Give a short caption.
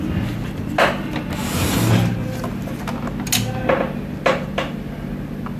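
Hard plastic parts inside a laser printer being handled.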